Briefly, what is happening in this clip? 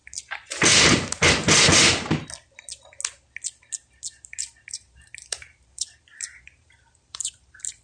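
Macaques grooming close to the microphone: a steady scatter of small wet clicks and smacks of lips and teeth.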